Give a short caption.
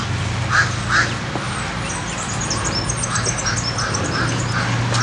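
Poultry calling.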